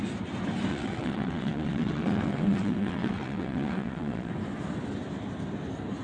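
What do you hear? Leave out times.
Freight train of empty bulkhead flatcars rolling past close by: a steady noise of steel wheels running over the rails.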